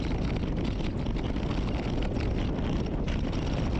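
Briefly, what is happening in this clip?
Wind buffeting the microphone of a mountain bike's mounted camera on a fast descent, over the rumble of knobby tyres rolling on dirt singletrack. Many small clicks and rattles from the bike over the bumps run through it.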